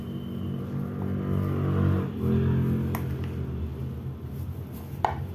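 An engine running, building to its loudest about halfway and then easing off, over a metal spoon stirring crumbly wingko dough in a plastic bowl. One sharp clack comes near the end.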